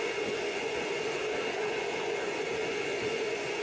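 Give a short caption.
Arm-mounted pet grooming dryer running steadily, a constant rush of air with a low hum, as a long-haired miniature dachshund's coat is dried.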